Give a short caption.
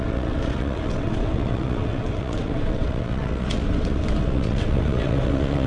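Mercedes-Benz Citaro Facelift city bus engine idling with a steady low hum while the bus stands still, with a few light clicks on top.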